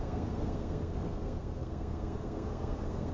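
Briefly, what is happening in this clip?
A 2006 Ducati Monster 620's air-cooled L-twin engine running at a steady cruise under a rush of wind noise.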